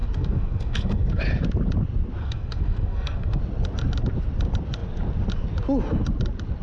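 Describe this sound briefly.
Wind buffeting the microphone of a bicycle-mounted camera while riding into a headwind, a loud, steady low rumble with occasional sharper gusts.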